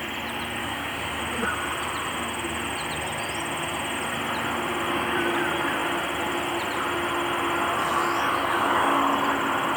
The Funny Farm, Meaford, ON, Canada - Octet - outdoor sound installation
Eight SM58 microphones in a tree, wired as tiny loudspeakers. Sound materials are birdsongs recorded in Ontario in 1951-52 by William WH Gunn. Zoom H2n with post EQ + volume tweaks.
26 August 2016